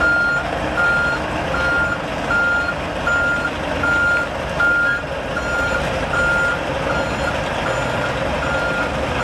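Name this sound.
reversing alarm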